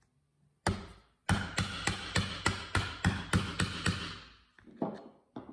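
A mallet striking a metal rivet-setting tool, setting a copper rivet through thick veg-tanned leather. One blow at the start and another just over half a second in, then a run of about ten quick blows, roughly three a second, each with a short ring, and a few softer knocks near the end.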